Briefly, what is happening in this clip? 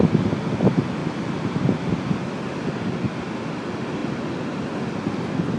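Steady rushing roar of water from the Niagara River and falls below.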